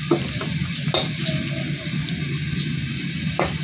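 Breadcrumbs being stirred with a spatula as they dry-roast in a pan, over a steady hiss. The spatula strikes the pan in a few sharp clicks: at the start, about a second in, and again near the end.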